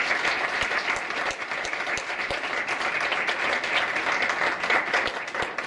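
Audience applauding: many hands clapping steadily at the close of a talk.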